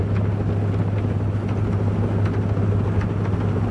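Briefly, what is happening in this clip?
Diesel locomotive pushing a snow plow through deep snow: a loud, steady rumble with a constant low drone and the rush of thrown snow.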